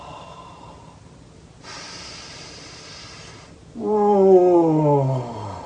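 A woman breathes in audibly, a breathy rush lasting nearly two seconds, then lets out a long voiced sigh about four seconds in that slides steadily down in pitch and fades out, as she holds a standing yoga backbend.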